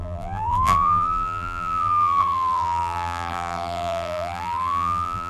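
Emergency-vehicle wail siren that the driver takes for an ambulance's. Each cycle rises quickly and then falls slowly, about four seconds per cycle, with the low hum of the car interior underneath. There is a single sharp click about a second in.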